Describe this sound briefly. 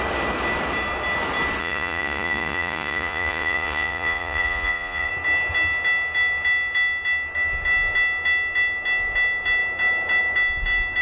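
Metra diesel commuter train passing close by, wheels clicking over rail joints with its locomotive running at the rear.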